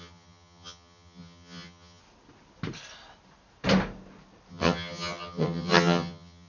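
A few irregular knocks and clunks, some with a short hollow ring, the loudest about three and a half and five and a half seconds in.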